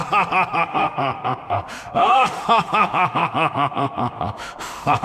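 A person laughing in a long cackle of quick ha-ha syllables, about four or five a second, each rising and falling in pitch, with one longer drawn-out syllable about halfway through.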